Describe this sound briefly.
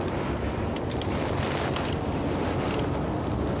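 Hands working in a car's engine bay: jacket sleeves rustling, with scattered light clicks and scrapes of metal parts being handled. A faint low hum comes and goes in the background.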